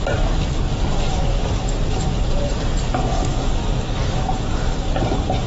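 Rice noodles being stirred in a frying pan with a wooden spatula: a faint sizzle with a few light clicks of the spatula against the pan.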